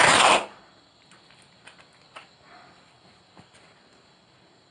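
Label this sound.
insulation tape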